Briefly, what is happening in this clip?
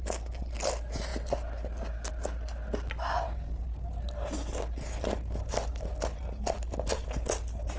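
Close-up ASMR eating sounds.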